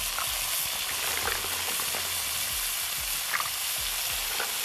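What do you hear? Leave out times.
Mussels in their shells sizzling in a hot pan of sautéed ginger, onion and tomato: a steady sizzle with scattered pops and clicks.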